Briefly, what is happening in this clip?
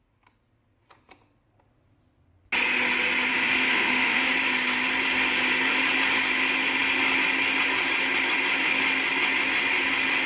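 Countertop blender blending a mix of yogurt, sugar and milk powder.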